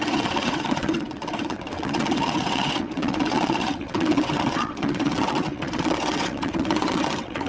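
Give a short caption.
Wood lathe spinning a block of areca tree root while a hand-held turning tool cuts into it: a continuous rough scraping, shaving sound with frequent short clicks.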